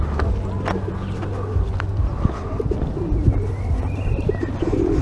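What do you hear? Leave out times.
Pigeons cooing several times.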